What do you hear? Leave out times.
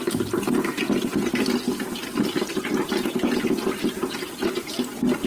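Hot fat in an electric deep fat fryer bubbling and crackling violently, a dense run of small pops as it boils over the rim.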